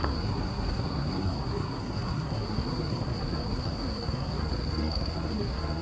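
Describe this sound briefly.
Steady, high-pitched insect chirring, one unbroken tone with a fainter higher one, over a steady low rumble of outdoor noise, with a few faint ticks.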